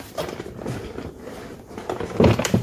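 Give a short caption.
Plastic clattering, clicks and rustling as a Shop-Vac Contractor wet/dry vac is put back together by hand, its parts and lid fitted onto the plastic canister.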